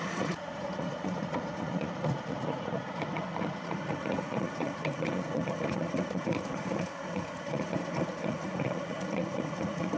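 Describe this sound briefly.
A motor-driven, belt-driven cast meat grinder running and grinding a Snickers bar through its worm and cutting plate: a steady motor hum under dense rasping and crunching.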